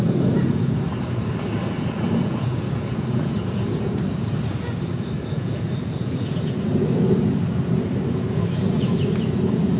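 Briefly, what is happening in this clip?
Outdoor ambience: a steady high insect drone under a low murmur of distant voices.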